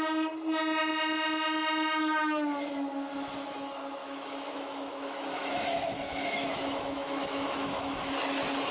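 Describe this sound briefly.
Eastern Railway EMU local train sounding its horn in one long unbroken blast as it comes round the curve.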